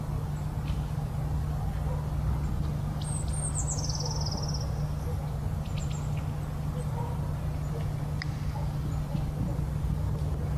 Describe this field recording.
Река с легкой коркой льда, туман, звуки птиц и шорох камышей и капающий прямо из воздуха конденсат. На заднем плане разбирают завод.